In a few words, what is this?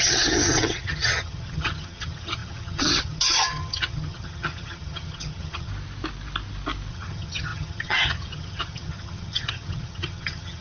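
chewing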